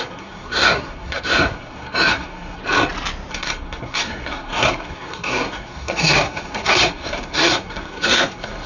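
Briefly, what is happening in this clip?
Turning tool cutting green silver birch on a foot-powered pole lathe.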